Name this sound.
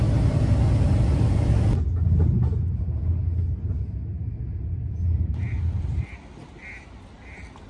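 airplane cabin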